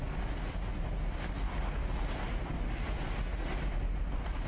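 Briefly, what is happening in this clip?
Typhoon-force wind and driving rain, the gusts buffeting the microphone with a heavy low rumble. The sound changes sharply several times as the footage cuts.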